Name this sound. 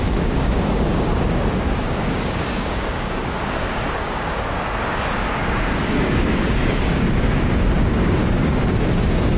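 ocean waves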